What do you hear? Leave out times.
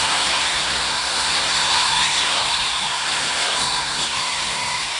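Water jet from a garden-hose spray gun, its foam reservoir removed and the tap open wide, hissing steadily onto a car's bodywork as the car is rinsed.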